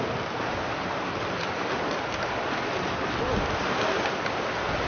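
Steady wash of seawater lapping around a floating fishing platform.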